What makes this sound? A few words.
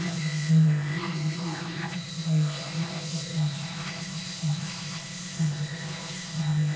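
orbital sander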